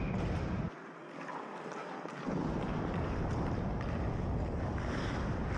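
Wind rumbling on a helmet-mounted action camera's microphone as its wearer moves on the ice. The low rumble lets up for about a second and a half, starting about a second in.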